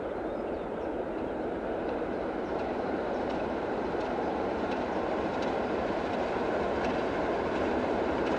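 Distant diesel locomotive hauling a passenger train, a steady engine-and-wheel rumble that grows gradually louder as it approaches.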